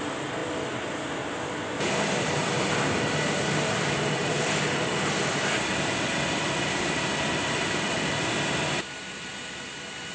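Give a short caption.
CNC machining centre finish-milling C55 carbon steel with a barrel-shaped end mill: a steady high hiss with several steady whining tones.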